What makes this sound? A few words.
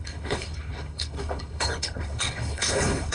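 cutlery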